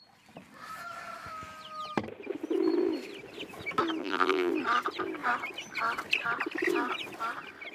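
Chickens clucking in a repeated run of calls, about two a second, with higher chirping behind them; the sound fades in about half a second in.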